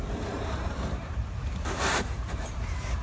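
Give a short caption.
A pen scratching a line along masking tape stuck to a canoe hull, two short scratchy strokes.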